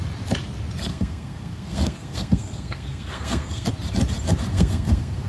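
Small pumpkin-carving saw cutting through a pumpkin's rind in short, irregular scraping strokes, over a steady low rumble.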